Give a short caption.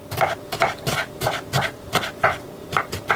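Kitchen knife chopping young broad bean pods on a wooden cutting board.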